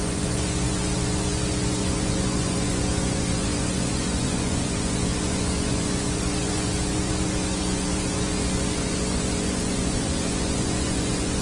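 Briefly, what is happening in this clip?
VHS tape playback noise: a steady hiss with a low mains hum under it, unchanging throughout.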